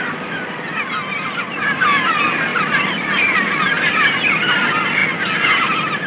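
Many birds calling at once: a dense chatter of short, overlapping calls that grows a little louder about one and a half seconds in.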